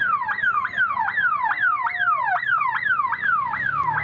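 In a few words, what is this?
siren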